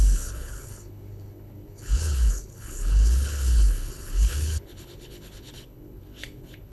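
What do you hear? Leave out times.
Small hand-held rotary tool with a fine bit grinding into a plastic model part, in two bursts.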